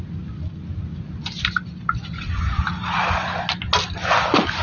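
Handling noises from a freshly caught red snapper being dealt with: a few small clicks, then, from a little past halfway, wet rustling with two sharp clicks and a squish.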